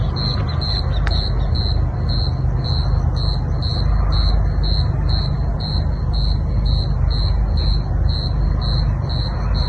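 A cricket chirping steadily, about two short high chirps a second, over a steady low rumble.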